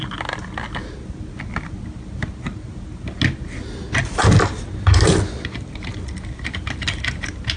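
Small clicks and knocks of hard black plastic parts as a top plate is pressed down over a base onto its locating pins, with two louder knocks about halfway through as it snaps into place.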